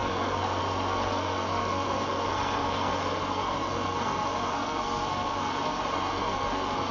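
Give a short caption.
Manual vertical milling machine running an end mill through finishing cuts on a brass hand wheel on a rotary table.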